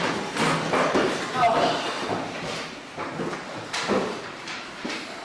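Indistinct voices that the recogniser could not make out, mixed with a series of sharp knocks and thuds.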